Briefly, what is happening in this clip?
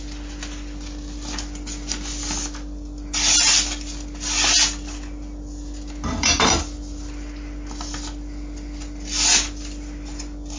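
Japanese nakiri kitchen knives slicing through sheets of paper in a paper test of edge sharpness: a series of short swishing cuts with paper rustling. Now and then a sharp clink as a steel blade is picked up from or set down on the cutting board, over a faint steady hum.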